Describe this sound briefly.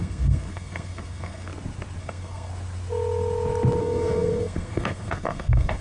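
Outgoing-call ringback tone heard through a phone's speaker.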